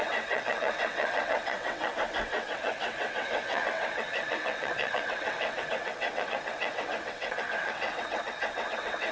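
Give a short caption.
Garden-railway model of the Harz Mallet steam locomotive 99 5906 running.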